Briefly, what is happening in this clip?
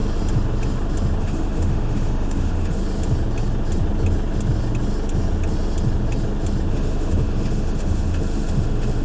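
Inside a stopped car, the engine idles with a low hum while the turn-signal indicator ticks steadily.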